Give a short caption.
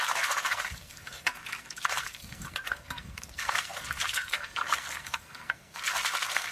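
Shallow muddy floodwater splashing, sloshing and trickling in repeated bursts, with several louder splashes.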